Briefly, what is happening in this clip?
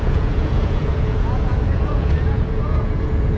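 Steady road traffic noise from cars, buses and jeepneys running on a busy multi-lane city road below, with a few faint voices.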